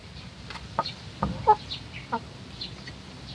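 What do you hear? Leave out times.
A flock of chickens clucking, with short scattered clucks and calls throughout.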